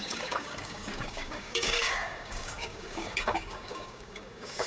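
Metal dishes and utensils clinking and scraping: about four sharp clinks spread out, with a scrape between them near the middle.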